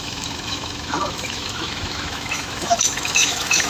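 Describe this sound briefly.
Water splashing from a hose spraying a buffalo calf as it drinks from a bucket.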